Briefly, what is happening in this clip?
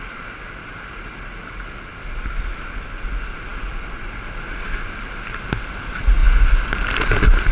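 Colorado River whitewater rushing and splashing around an inflatable kayak, heard from a camera on the boat, with low wind rumble on the microphone and a few sharp knocks.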